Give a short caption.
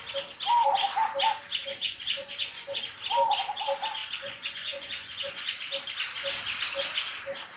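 Forest wildlife ambience. Rapid, steady pulsing chirps of insects run throughout.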